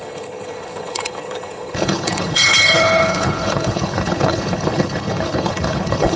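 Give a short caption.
An electric meat grinder switched on and running, mincing whole fish. The motor starts abruptly and runs under load with a dense grinding sound.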